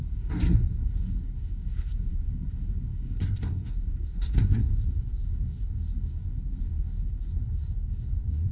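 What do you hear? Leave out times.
Metal utility-body compartment door latched and swung open.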